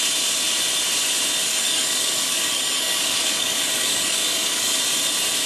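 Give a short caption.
A Eurocopter EC120B Colibri's Arrius turboshaft engine and rotors running on the ground before lift-off. A steady turbine whine sits over a rushing noise.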